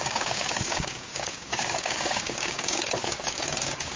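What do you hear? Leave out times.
Butter and cocoa being whipped by hand in a mixing bowl: quick, irregular clicks and scrapes of the utensil against the bowl, coming in bursts with short pauses between.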